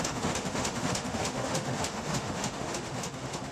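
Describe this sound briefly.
S.K. Campbell threshing machine running at work.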